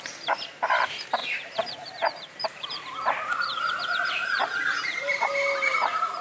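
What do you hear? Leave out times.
Chickens clucking.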